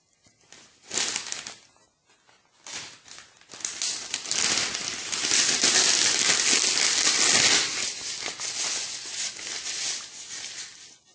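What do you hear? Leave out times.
Tissue paper being crumpled and rustled in long bursts.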